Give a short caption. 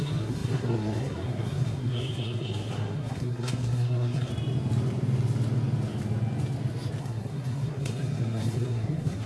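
Steady low rumble of distant city traffic heard from inside a narrow side alley, without any close vehicle passing.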